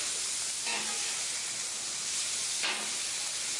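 Filet mignon steaks sizzling in oil on a hot steel flat-top griddle, a steady frying hiss. Two short scrapes of the metal spatula come about half a second in and about two and a half seconds in as the steaks are pushed around.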